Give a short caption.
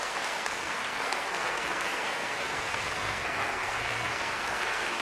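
Audience applauding.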